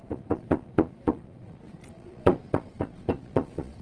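Kitchen knife chopping raw tuna meat on a wooden table top: a quick run of sharp knocks, about four a second, with a pause of about a second midway.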